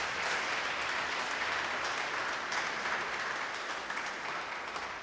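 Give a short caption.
An audience applauding steadily.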